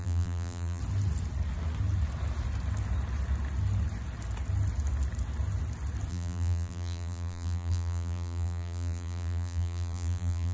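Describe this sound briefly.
Steady hiss and patter of water falling on garden leaves and soil.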